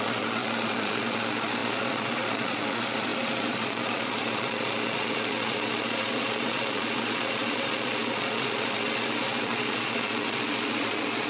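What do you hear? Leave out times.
Plastic granule making plant running.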